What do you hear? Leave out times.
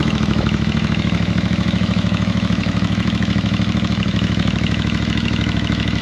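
Royal Enfield Interceptor 650 parallel-twin idling steadily through Lextek slip-on exhausts, baffles still fitted, with an even pulsing beat.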